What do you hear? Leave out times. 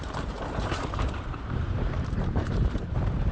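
Mountain bike descending a rough dirt singletrack at speed: wind rumbling on the microphone, with the rattle and clatter of the bike and its tyres over dirt, roots and rocks.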